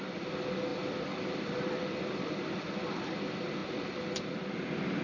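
Steady cabin noise of an Airbus A319 on the taxiway with its engines running at low power: a hum and air hiss with a faint steady tone. A single short click about four seconds in.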